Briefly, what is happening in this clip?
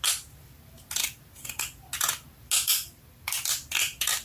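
Pressed eyeshadow being scraped and broken out of its plastic compact with a small pick.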